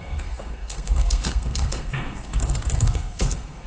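Typing on a computer keyboard: a short run of separate keystrokes, entering a one-line command.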